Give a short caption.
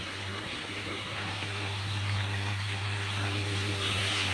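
Loaded Mitsubishi Fuso diesel truck's engine droning as it climbs away up a wet grade.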